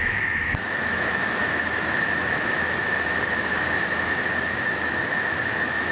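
Extrusion lamination plant running on the factory floor: a steady machine noise with a constant high whine over it, and a single sharp click about half a second in.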